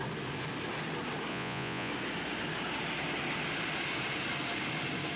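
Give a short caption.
Kubota M6060 tractor's four-cylinder diesel engine running as the tractor drives around.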